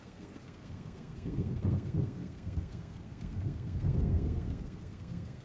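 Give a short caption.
Thunderstorm ambience.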